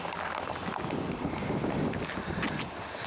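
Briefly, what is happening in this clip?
Footsteps on pavement with rustling from the handheld camera being carried along: a string of irregular taps and scuffs.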